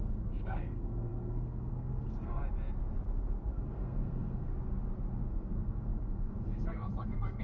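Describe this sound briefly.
Inside the cabin of a MK7 Volkswagen Golf R under way: the steady drone of its turbocharged four-cylinder engine mixed with road and tyre noise.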